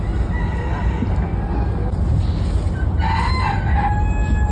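A rooster crowing once, starting about three seconds in, the call ending in a long held note.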